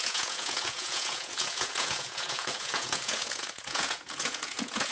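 Clear plastic packaging crinkling and rustling in quick small crackles as a bag of diamond-painting drill strips is handled and opened.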